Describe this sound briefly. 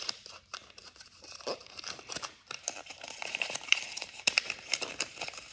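A small toy-packet wrapper being torn open and crinkled by hand.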